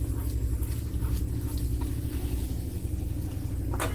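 A steady low hum, under a wooden spoon stirring boiling sugar syrup in a metal saucepan. The spoon knocks sharply against the pot once near the end.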